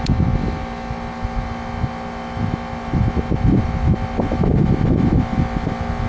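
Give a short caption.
Gusty wind from an approaching haboob buffeting the microphone in irregular low rumbles over a steady hum.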